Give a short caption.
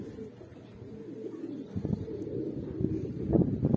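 A flock of domestic pigeons cooing, many low coos overlapping continuously.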